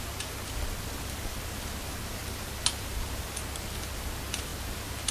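Light, scattered clicks of a small pointed hand tool working in a drilled hole in a wooden block, about seven over a few seconds, the sharpest about halfway through, over a low steady hum.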